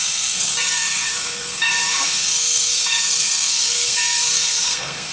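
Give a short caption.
Texas State Railroad #30, a 1917 Baldwin 2-8-2 steam locomotive, moving off slowly with its cylinder cocks open, hissing steam in loud surges as condensed water is blown out of the cylinders.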